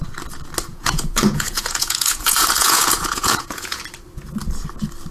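Stack of basketball trading cards being flipped through by hand: cards slide and flick against each other in a quick series of clicks and rustles, loudest about two and a half to three and a half seconds in.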